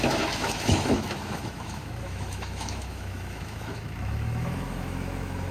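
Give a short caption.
Diesel engines of a JCB 3DX backhoe loader and tractors working, revving up and down again and again under load.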